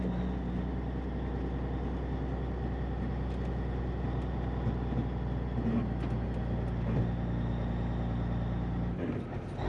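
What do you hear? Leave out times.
Caterpillar 3406B diesel in a Peterbilt 362 cabover running at low speed, heard from inside the cab as the truck creeps along.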